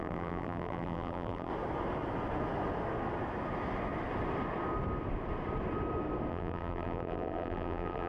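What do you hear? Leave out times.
Airbus A321LR airliner's twin jet engines running at takeoff power as it rolls, lifts off and climbs out: a loud, steady jet noise.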